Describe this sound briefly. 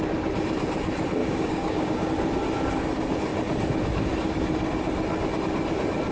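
Diesel-hauled Indian Railways express coaches running at speed, heard from an open doorway: steady rumble and clatter of wheels on the track.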